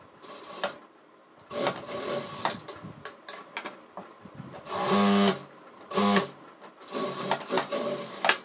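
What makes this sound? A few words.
sewing machine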